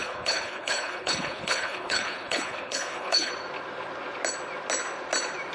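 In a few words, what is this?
hammer on anvil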